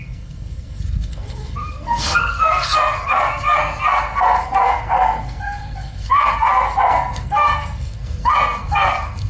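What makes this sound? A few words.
dog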